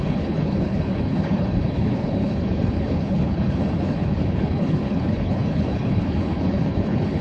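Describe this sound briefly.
Freight train of covered grain hopper cars rolling past: a steady rumble and clatter of steel wheels on the rails that holds an even level throughout.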